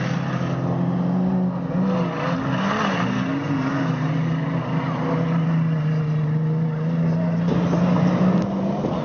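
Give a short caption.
Engines of GAZ race trucks running hard around a dirt autocross track, the engine note rising as they accelerate and dropping suddenly as they ease off or change gear, with stretches of steady running between.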